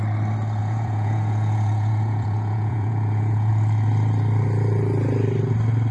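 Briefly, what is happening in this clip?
Rice combine harvester's engine running under load while harvesting paddy: a strong steady low hum.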